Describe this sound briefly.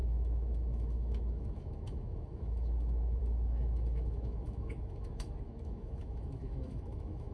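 Double-decker route bus on the move, heard from on board: a loud, steady engine and road rumble.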